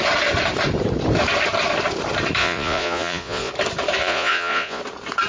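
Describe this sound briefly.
Charcoal briquettes pouring from a paper bag into a metal charcoal basket, clattering and rattling against the metal as the bag rustles.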